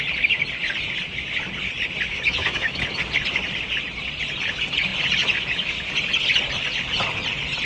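Dense, continuous chorus of many young chicken pullets, about 25 days old, cheeping in their cages. A steady low hum runs beneath.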